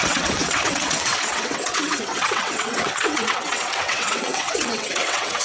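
A flock of Indian high flyer pigeons cooing steadily, many low overlapping coos, over a dense patter of small clicks from beaks pecking grain in the feed trays. A brief low thump sounds just at the start.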